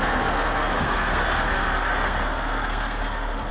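A few handling clicks, then after a momentary break a heavy diesel engine running steadily at idle, with a deep rumble.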